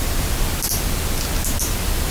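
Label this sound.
computer mouse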